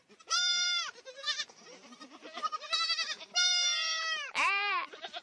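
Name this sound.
goat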